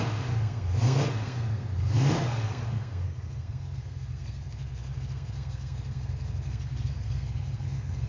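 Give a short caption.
Chevrolet small-block V8 with a new four-barrel carburetor idling steadily as it warms up on its first start in a long while.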